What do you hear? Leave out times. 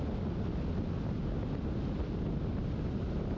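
Steady low road rumble of a car being driven, with no distinct events.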